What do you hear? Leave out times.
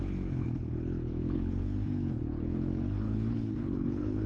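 Honda TRX 250EX quad's single-cylinder four-stroke engine running under way, its pitch rising and falling again and again as the throttle is worked.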